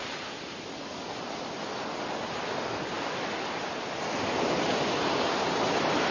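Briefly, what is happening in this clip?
Gentle surf washing onto a sandy beach.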